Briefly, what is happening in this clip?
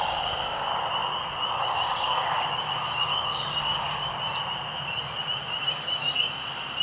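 A dense chorus of spring peepers: a steady, high-pitched wall of rapid peeps.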